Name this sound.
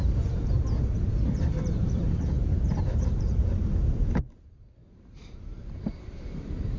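wind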